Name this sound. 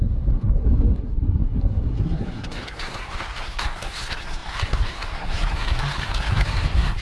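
wind, car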